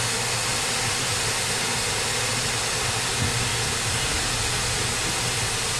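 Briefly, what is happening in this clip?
Small steam tank locomotive blowing off at its safety valves.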